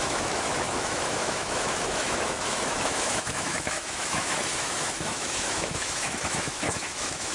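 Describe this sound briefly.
Polyethylene tarp and clear plastic sheeting rustling and crinkling continuously as they are rolled up and handled, with a few sharper crackles.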